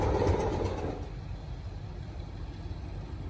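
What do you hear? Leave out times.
Class 25 diesel locomotive running past on its engine.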